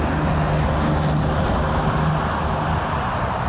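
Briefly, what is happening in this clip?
Airbus A319 jet on landing approach passing low overhead, its turbofan engines whining and rumbling.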